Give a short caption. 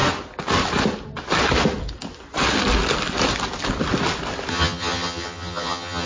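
Plastic poly mailer bag being slit with a pocket knife, torn open and handled.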